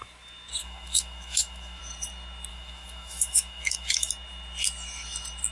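Light, scattered clicks and taps of small parts being handled as an iPad's logic board is fitted back into its metal housing, with a quick run of clicks a little past the middle. A faint steady electrical hum and thin high whine sit underneath.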